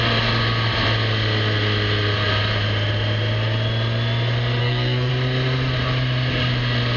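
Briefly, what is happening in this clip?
Motorcycle engine heard from the rider's seat over a steady rush of wind and road noise.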